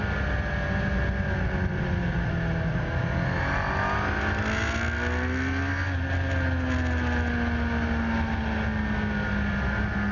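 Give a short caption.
Onboard sound of a motorcycle at racing speed on a track: the engine note climbs and falls several times as the rider accelerates, shifts and slows for corners, under heavy wind rush on the microphone.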